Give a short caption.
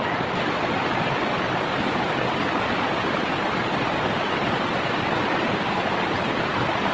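Shallow rocky river rushing steadily over stones and boulders.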